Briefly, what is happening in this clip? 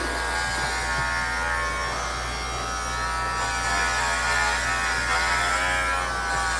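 Cordless electric pet clippers buzzing steadily as they cut through a dog's curly coat, the pitch dipping and wavering as the blade moves through the hair.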